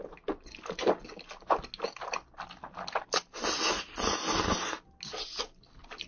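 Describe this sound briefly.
A person eating black bean noodles (jajangmyeon) close to microphones: wet slurps of saucy noodle strands and smacking chews.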